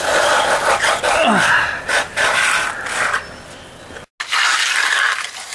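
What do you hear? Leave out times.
A hand concrete groover dragged through the fresh, wet slab, rasping steadily as it cuts a control joint. After a brief break, more scraping of a hand tool over the wet concrete follows.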